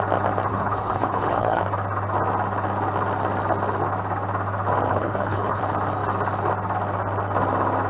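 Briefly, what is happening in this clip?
Vertical milling machine running steadily, its long-series end mill cutting a nylon workpiece that is being turned on a spin indexer.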